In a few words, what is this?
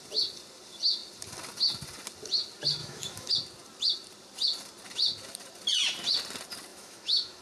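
songbird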